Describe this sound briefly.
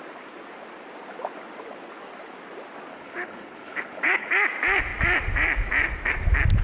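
Waterfowl calling.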